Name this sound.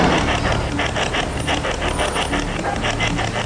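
spirit box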